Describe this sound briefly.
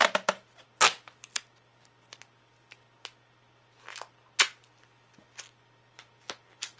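Duct tape being pulled off the roll in a quick series of short, loud rips.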